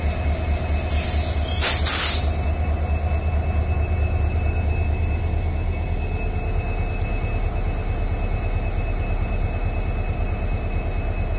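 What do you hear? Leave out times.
WDP4 diesel locomotive's two-stroke EMD 16-cylinder engine idling with a steady, deep rhythmic throb.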